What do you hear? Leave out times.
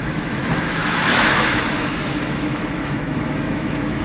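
Steady engine and tyre noise heard inside a moving car.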